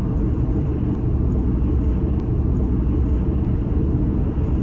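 Steady low rumble inside a car's cabin.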